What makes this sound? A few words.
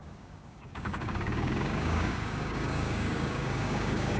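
golf club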